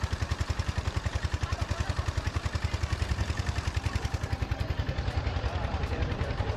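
A small engine running steadily at low speed, a rapid even pulsing beat throughout, with faint voices under it.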